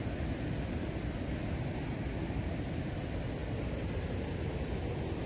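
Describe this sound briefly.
Wind buffeting the microphone beside a flowing river: a steady rushing noise with a heavy, unsteady low rumble.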